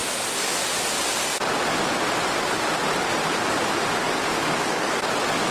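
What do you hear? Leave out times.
Rushing water of a rocky mountain creek cascading over boulders, a steady hiss.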